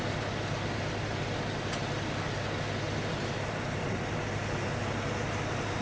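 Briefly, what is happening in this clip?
Steady low drone of a car ferry's engine heard from on board, with an even rushing hiss over it.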